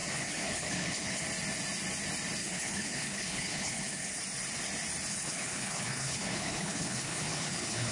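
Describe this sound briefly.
Large sawmill band saw running and cutting lengthwise through a log as it is pushed along the table: a loud, steady, high hiss of the blade in the wood over the machine's hum.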